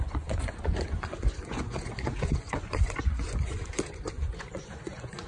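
Footsteps on a paved trail: a run of irregular light taps over a low rumble.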